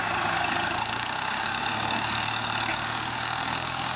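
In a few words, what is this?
tractor engine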